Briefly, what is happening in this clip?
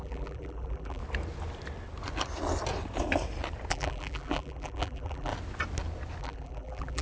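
Several people chewing and eating, with forks and knives clicking and scraping against a cast-iron pot-lid griddle, over a steady low rumble.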